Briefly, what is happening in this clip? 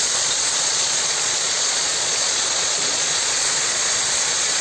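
Sausages sizzling in hot fat on a metal saj griddle: a steady, high hiss.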